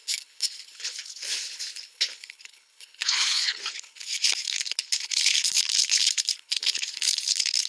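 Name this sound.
plastic bag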